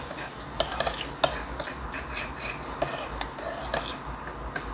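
Spoon stirring a syrupy mix of rice syrup and soy sauce in a glazed ceramic bowl: faint scraping with a few light clicks of the spoon against the bowl.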